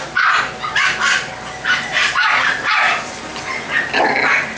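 Chihuahua puppies barking and yipping in play: a string of short, high-pitched barks, about two a second.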